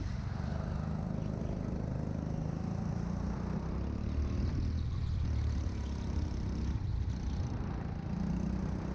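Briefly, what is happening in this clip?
Go-kart engine heard from on board the kart, running hard for the whole stretch, its pitch rising and falling as the kart accelerates and lifts off through the corners.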